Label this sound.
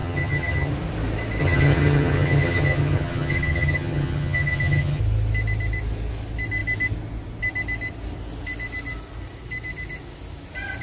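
car warning chime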